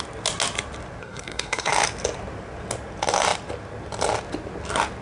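A cracker being bitten and chewed: crisp crunches coming in clusters about once a second.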